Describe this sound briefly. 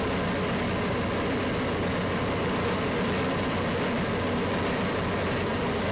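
Rail vehicle SHX 4033 travelling along the track, its engine and running gear making a loud, steady drone with a constant whine and no change in pitch.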